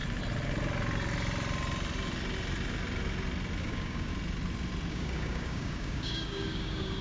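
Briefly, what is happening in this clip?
Traffic on a busy city road: a steady stream of vehicles passing, the noise swelling as each goes by, with a few short high-pitched toots here and there.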